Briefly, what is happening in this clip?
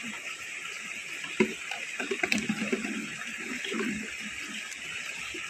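Steady rush of a shallow stream running over rocks.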